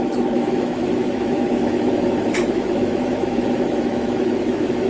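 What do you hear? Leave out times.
Steady hum and hiss of a lit glassworking bench torch and the running shop equipment around it, even throughout, with a couple of faint ticks.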